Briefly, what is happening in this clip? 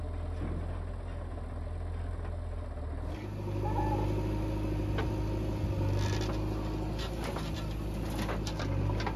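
Diesel engine of a JCB 3DX backhoe loader running steadily under load as the backhoe digs and loads soil.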